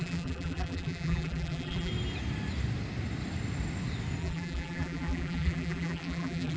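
Steady low outdoor rumble, with a few faint high chirps above it.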